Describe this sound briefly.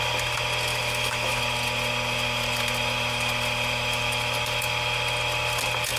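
A few light clicks of thin wooden cross pieces being set into the slots of a model bridge girder by hand.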